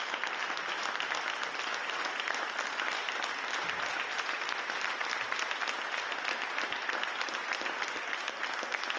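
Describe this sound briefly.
Audience applauding: a steady, even clatter of many hands clapping.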